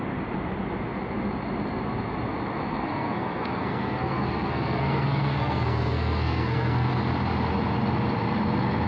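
Diesel engine of a Scania-chassis Irizar i8 coach running as the coach drives past, its low engine note growing louder about four and a half seconds in over steady road noise.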